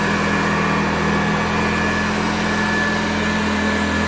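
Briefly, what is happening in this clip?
1960 Hoover Convertible Model 31 upright vacuum cleaner running steadily.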